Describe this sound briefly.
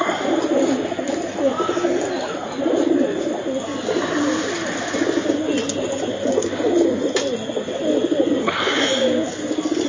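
A large flock of domestic pigeons cooing together, many low coos overlapping into a continuous rolling murmur.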